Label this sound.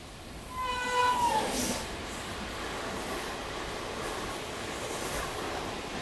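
passing train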